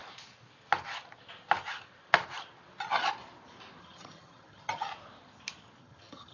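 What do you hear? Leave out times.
Kitchen knife slicing raw stingray liver on a cutting board.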